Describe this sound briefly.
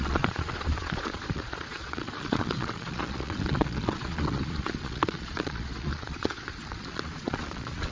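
Steady rain falling.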